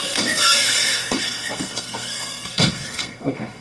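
Micro quadcopter drone's tiny motors whining at a high pitch, with a sharp knock about a third of a second in as the drone hits something. The whine fades after about a second, followed by a few small knocks and a second sharp knock near three seconds.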